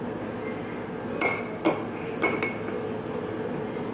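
A clear measuring cup clinking against the rim of a drinking glass as it is set upside down on top of it: four short ringing clinks in two pairs, the first the loudest.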